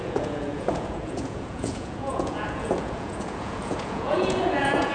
Gaillon, Paris, France - Passage Choiseul, Paris
Quiet sounds inside the Passage Choiseul, Paris.
The occasional sounds of footsteps crossing the arcade.
The stores were closed because of the national holiday - Bastille Day.
Zoom H4n